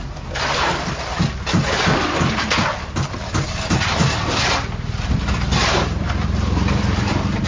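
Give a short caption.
Shovels scraping and knocking through sand, gravel and cement as concrete is mixed by hand, with an engine running steadily underneath.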